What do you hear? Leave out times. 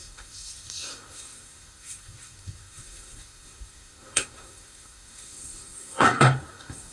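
Cloth rubbing and wiping on a sewing machine's plastic handwheel as it is cleaned, with faint scratching throughout. A few sharp knocks come through.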